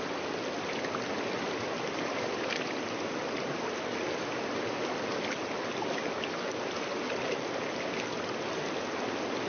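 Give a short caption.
Fast-flowing river rushing over and around rocks, a steady unbroken rush of water.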